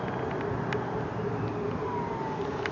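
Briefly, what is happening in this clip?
A steady low engine drone with a few faint clicks.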